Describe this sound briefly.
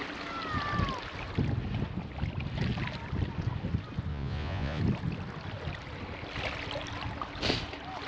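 Shallow seawater swishing and sloshing as a shrimp push net is pushed through it by someone wading.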